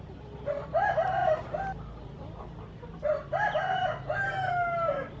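A rooster crowing twice, the second crow longer and dropping in pitch at its end.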